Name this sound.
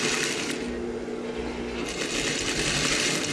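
sewing machine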